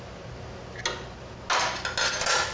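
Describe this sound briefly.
Tightening a 12 mm nut on a motorcycle starter's battery-cable terminal: a few separate light metal clicks from the wrench.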